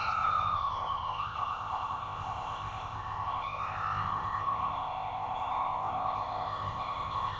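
Several emergency-vehicle sirens sounding at once, their overlapping tones rising and falling, over a low traffic rumble. They cut off suddenly near the end.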